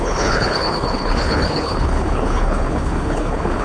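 Small songbird singing a brief high trill of quick repeated notes, about eight a second, with a few short chirps from other birds later on, over a steady low outdoor rumble.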